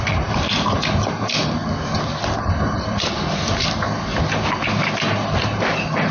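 Close-up chewing and lip-smacking while eating roast duck meat and skin, a run of irregular wet clicks and smacks, over a low steady hum.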